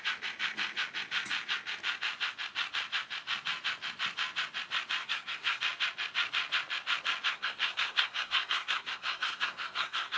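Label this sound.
model locomotive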